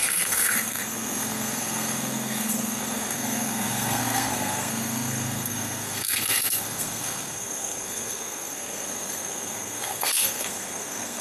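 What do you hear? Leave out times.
Thin tin-can metal being handled and set down on a stone countertop: scattered light clinks and taps with some rustling.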